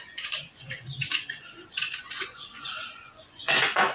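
Small clicks and rustles of tableware being handled on a table, then a louder clatter of two or three sharp strokes about three and a half seconds in as a small glass shot glass is picked up from the table.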